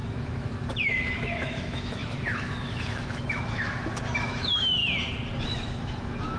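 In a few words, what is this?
animal call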